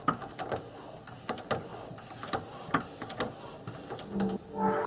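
Light, irregular clicks and taps of small metal parts as a scale-model brake disc and caliper are handled and fitted on the front suspension upright. Near the end a pulsing pitched tone in a steady rhythm comes in.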